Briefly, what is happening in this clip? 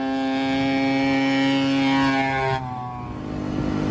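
E-Ton 50cc two-stroke ATV engine running at a steady high pitch and getting louder.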